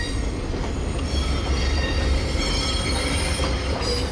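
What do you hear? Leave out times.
Freight cars rolling past with steel wheels squealing and clacking over the rail joints.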